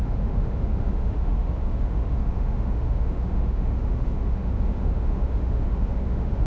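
Car driving along a motorway, heard from inside the cabin: a steady, deep rumble of road and wind noise.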